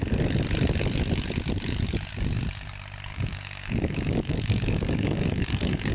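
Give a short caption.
Deutz-Fahr tractor's diesel engine running steadily while it pulls a tillage implement through dry soil.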